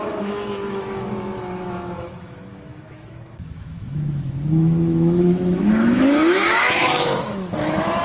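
A Ferrari 458 Italia's engine fading as it drives away, then a black Lamborghini accelerating hard: its engine note climbs to a loud peak about six and a half seconds in, drops sharply with an upshift, and climbs again.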